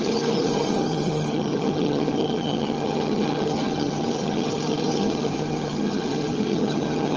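Freight train cars rolling past at steady speed: the continuous rumble and rattle of steel wheels on rail, with no change in level.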